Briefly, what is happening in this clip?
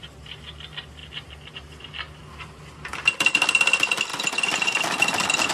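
Marbles rolling through a clear plastic tube of a marble run.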